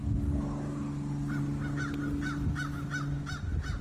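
A bird calling in a quick run of short, repeated calls, about four a second, starting about one and a half seconds in. A steady low hum runs underneath.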